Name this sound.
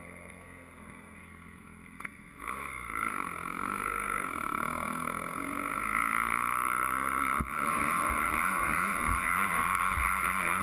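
dirt bike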